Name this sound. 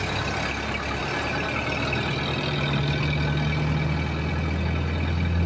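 train wheels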